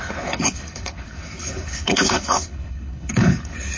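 Black plastic fuel filter housing cap being lifted off and handled: light clicks and rattles, with a short louder burst about two seconds in, over a steady low hum.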